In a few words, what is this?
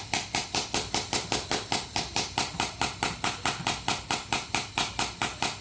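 hammer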